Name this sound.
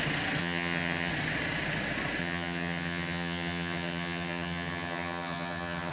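tractor engine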